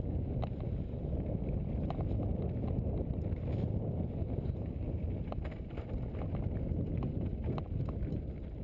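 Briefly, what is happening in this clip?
Trek Rumblefish Elite mountain bike descending a rocky dirt singletrack at speed: a constant low rumble of the tyres and wind on the bike-mounted camera's microphone, with frequent clicks and clatters as the bike rattles over rocks and roots.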